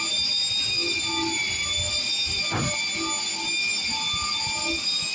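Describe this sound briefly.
Angle grinder fitted with a wire brush wheel, scrubbing rust off a steel pipe: a steady, high-pitched whine whose pitch wavers slightly as the wheel bears on the metal.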